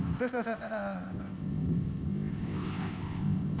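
Motorcycle engine idling steadily, with laughter over it about half a second in.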